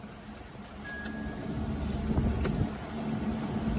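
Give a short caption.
A motor vehicle's engine running steadily, heard from inside a car's cabin.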